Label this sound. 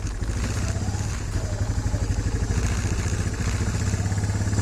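ATV engine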